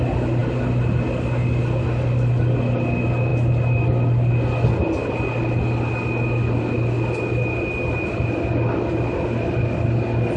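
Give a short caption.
Seibu 2000 series electric train running at speed: a steady rumble of wheels and running gear with a high whine held over it.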